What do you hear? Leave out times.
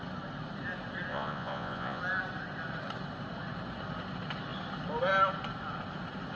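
Indistinct, distant voices of coach and players, too muffled to make out, over a steady hum and hiss, with a few sharp knocks scattered through.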